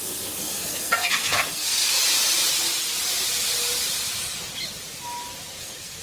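Steam locomotive letting off steam: a loud, high hiss that swells about one and a half seconds in and eases off, after a brief sputter of rapid pulses about half a second in.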